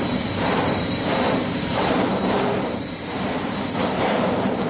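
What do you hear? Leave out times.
RIDGID K-50 drain cleaning machine running steadily with a constant high whine, its spinning cable rattling and knocking as it is fed into a drain pipe.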